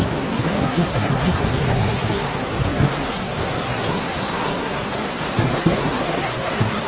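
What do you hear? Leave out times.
Steady rain falling.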